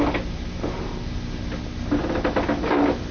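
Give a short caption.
Scattered knocks, clicks and rustles of a person moving about and handling things at a desk, over a faint steady hum.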